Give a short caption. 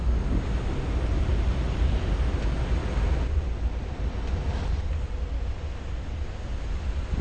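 Loud, steady rush of wind and propeller-aircraft engine noise inside a skydiving jump plane's cabin with the jump door open, a deep rumble under a broad whoosh.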